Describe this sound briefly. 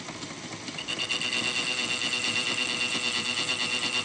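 Small metal lathe running, its tool cutting the teeth off a steel go-kart clutch sprocket.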